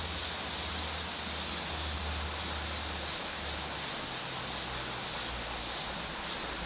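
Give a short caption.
Steady rushing hiss of a small stream's flowing water.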